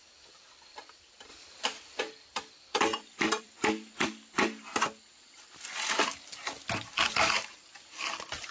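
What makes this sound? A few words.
chopping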